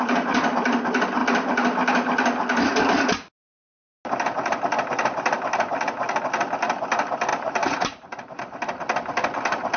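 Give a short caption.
Rebuilt Galloway 2¼ hp hit-and-miss engine running, a fast, steady mechanical clatter from its valve gear and spinning flywheels.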